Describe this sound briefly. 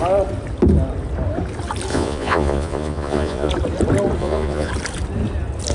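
Kayak being paddled on a river: water swishing around the paddle and hull, with wind on the microphone.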